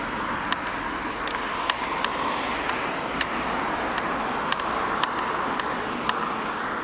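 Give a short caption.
Road traffic noise.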